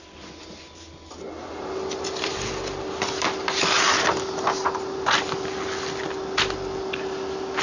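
Paper instruction sheet rustling as a page is turned, with light clicks and taps of small metal chassis parts handled on the work table. A steady hum comes in about one and a half seconds in.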